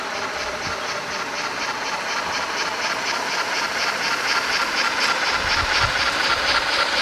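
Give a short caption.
OO gauge model steam locomotive and its mineral wagons running along garden railway track.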